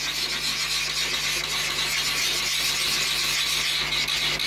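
Glue stick rubbed back and forth over a PVC foam board disc: a continuous rapid dry scraping that grows a little louder as it goes.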